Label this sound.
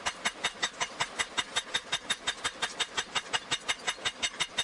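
hammer on anvil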